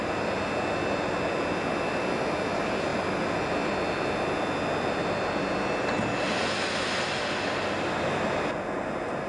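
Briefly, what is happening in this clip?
Steady loud whooshing hum of an SKM electric multiple-unit train standing at an underground platform.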